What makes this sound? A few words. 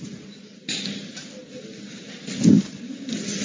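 room noise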